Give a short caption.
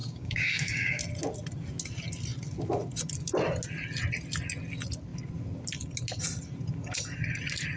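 A man biting into and chewing a chicken cheesesteak on a soft sub roll, close to the microphone, with scattered small mouth clicks over a steady low room hum.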